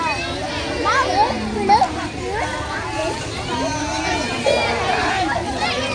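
Children playing in a swimming pool, many high voices shouting and calling over one another, with a louder shout about one and a half seconds in.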